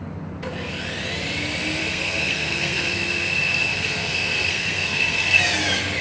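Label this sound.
power tool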